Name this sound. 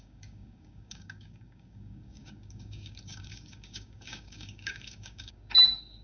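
induction cooktop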